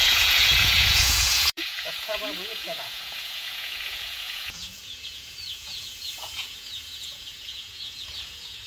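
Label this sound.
frying meat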